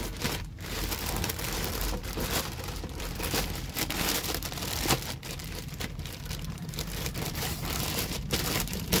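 Clear plastic bag crinkling and rustling continuously, with many small crackles, as it is worked off a new servo-type voltage regulator by hand.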